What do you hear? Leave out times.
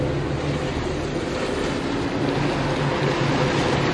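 Steady drone of a 1999 Carver 504 motor yacht's engines under way, with the rush of water along the hull and in the wake.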